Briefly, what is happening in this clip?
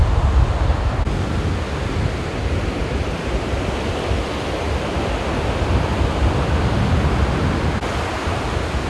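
Surf on the beach with wind blowing on the microphone: a steady rushing noise with a heavy low buffeting, swelling and easing now and then.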